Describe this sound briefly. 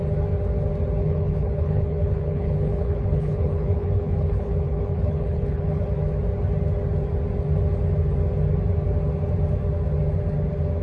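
Transit bus cruising at freeway speed, heard from inside the passenger cabin: a steady low rumble of engine and road noise with an even mid-pitched hum over it.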